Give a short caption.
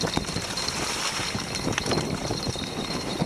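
Specialized Demo 8 downhill mountain bike riding fast over a rough dirt trail: tyres rumbling on the ground with a constant irregular clatter of the bike rattling over bumps and roots.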